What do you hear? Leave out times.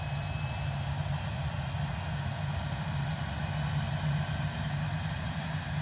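Pilatus PC-24's Williams FJ44-4A turbofan starting up: a whine that climbs steadily in pitch as the engine spools up, over a low rumble.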